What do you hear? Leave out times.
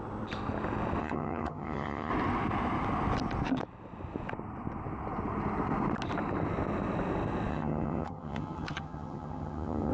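Outdoor background noise with road traffic, broken by sharp clicks and sudden dropouts from the hand-held camera being moved about.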